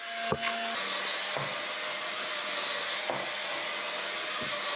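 Cordless electric spin scrubber running with a steady motor hum while its rotating brush head scrubs wet shower-floor tile grout, with a sharp click about half a second in.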